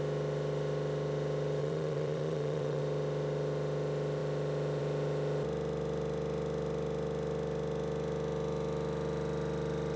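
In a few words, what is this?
air compressor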